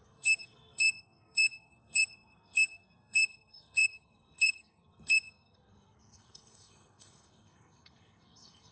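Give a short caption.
Pen cap blown as a whistle to imitate the call of a grey francolin (teetar).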